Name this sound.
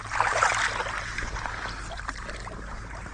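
water splashing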